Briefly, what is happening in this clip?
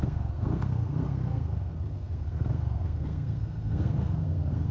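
Classic motorcycle engine running under way on a rough dirt track, with repeated knocks and clatter as the bike jolts over the bumps.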